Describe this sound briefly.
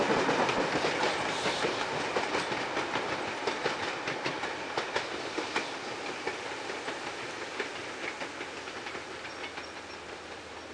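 Steam-hauled passenger train passing and running away, its wheels clicking over the rail joints.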